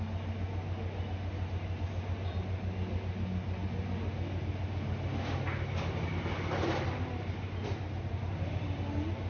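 A steady low hum with a fast flutter, like a running motor or fan, with a brief rustle about six seconds in.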